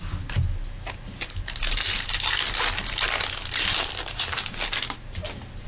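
Foil wrapper of a trading-card pack torn open and crumpled by hand. The crackling starts about a second in and stops about four and a half seconds in.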